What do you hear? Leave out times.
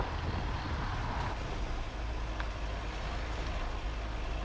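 Road and wind noise from a moving vehicle, in several stretches that cut in and out abruptly.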